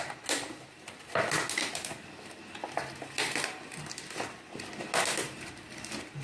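Thin clear plastic container being pried open by hand: the lid and its rim flex and snap in a series of sharp plastic crackles, coming in clusters.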